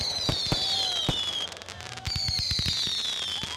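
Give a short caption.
Consumer fireworks going off in a rapid string of bangs and crackles.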